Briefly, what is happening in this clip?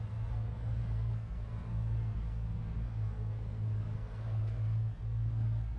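Twin 300 hp outboard motors running with a steady low drone while the boat is under way, over a hiss of wind and water.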